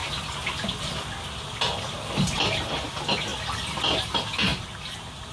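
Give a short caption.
Kitchen tap running with scattered clinks and knocks of dishes and utensils being handled.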